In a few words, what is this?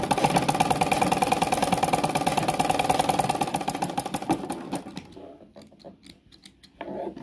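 sewing machine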